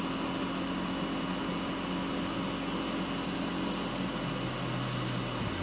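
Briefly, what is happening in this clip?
Toyota Tacoma V6 engine idling steadily, a constant hum with a light hiss.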